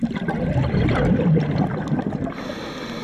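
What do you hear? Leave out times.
Scuba diver breathing through a regulator underwater: a short hissing inhale through the regulator and a louder, longer rush of exhaled bubbles.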